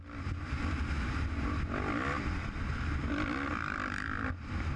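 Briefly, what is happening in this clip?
ATV engine revving hard over a rough dirt trail, its pitch rising and falling repeatedly with the throttle. Rattling and knocks from the bumps run through it.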